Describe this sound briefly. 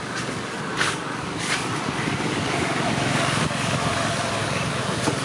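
A motor vehicle passing.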